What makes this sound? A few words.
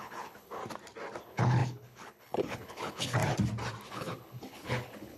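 dog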